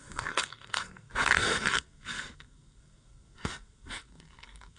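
Crinkly paper handling noises from a hand moving a cut-out paper model train: an irregular run of crunching scrapes and clicks, loudest about one and a half seconds in.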